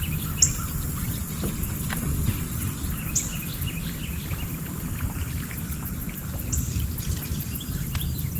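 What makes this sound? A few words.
river ambience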